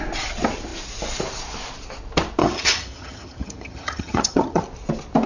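Light clicks and knocks of an electric unicycle being handled on its stand, scattered through the second half.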